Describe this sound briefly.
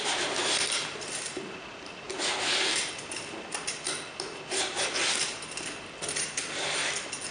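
Hand vegetable peeler scraping the skin off a round eggplant in a run of short, irregular strokes.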